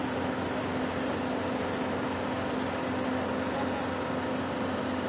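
Engine of a mobile gantry boat hoist running steadily with a constant hum, powering the hoist as it lowers a yacht into the water.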